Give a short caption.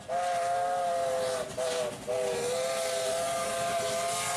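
Chinese QJ 2-10-2 steam locomotive's chime whistle, blown in long blasts with brief breaks in which the pitch sags. The locomotive passes at speed.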